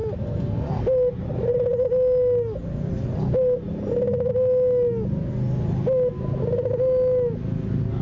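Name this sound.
dove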